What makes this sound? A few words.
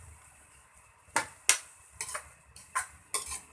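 ladle stirring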